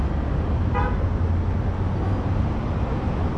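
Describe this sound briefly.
Steady road traffic noise with a deep low rumble from a moving vehicle's ride along the road.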